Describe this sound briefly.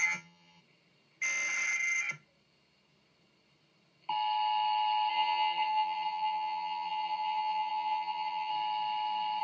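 Emergency Alert System broadcast tones.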